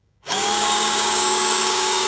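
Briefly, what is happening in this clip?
Parkside PBSA 12 D4 12 V cordless drill driving a screw into a wooden beam.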